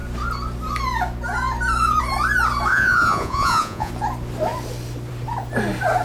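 Nearly four-week-old puppies whining and yelping, several high wavering cries rising and falling and overlapping, loudest about two and a half seconds in, with fainter whines near the end.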